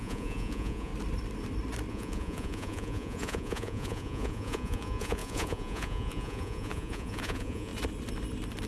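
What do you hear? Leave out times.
Road noise heard from a moving e-bike: a steady low rumble of tyres and passing traffic, with frequent small rattles and clicks and a faint steady whine.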